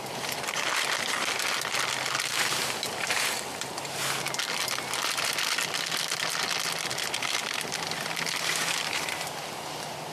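Plastic zip-top bag crinkling and rustling in irregular bursts as raw marinated chicken tenders are pulled out of it by hand.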